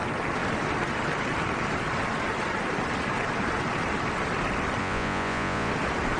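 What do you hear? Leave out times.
Large theatre audience applauding and cheering steadily, with a few whistles.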